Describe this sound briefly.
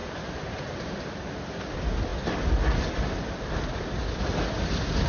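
Hurricane eyewall wind with driving rain, a steady roar of noise.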